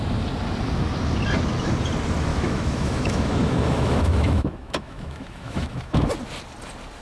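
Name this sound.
truck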